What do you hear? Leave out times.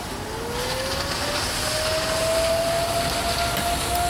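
Distant tornado warning siren winding up during its monthly test.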